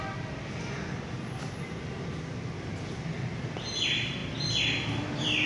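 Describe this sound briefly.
Steady low rumble of city traffic.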